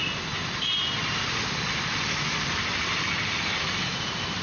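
Busy city street traffic: a steady, loud wash of passing vehicle engines and road noise, with a short high tone about a second in.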